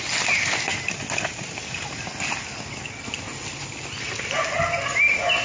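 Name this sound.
dogs playing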